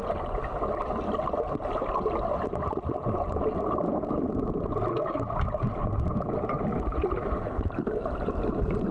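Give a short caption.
Muffled underwater noise picked up by a camera held under water: a steady churning rumble of water and bubbles.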